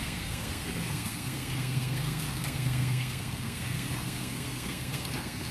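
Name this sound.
kitchen noise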